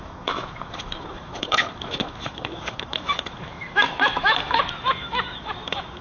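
Pickleball paddles striking the plastic ball in a rally: sharp pocks a second or two apart, the loudest about half a second in. About three and a half seconds in comes a brief cluster of short high squeaks and clicks.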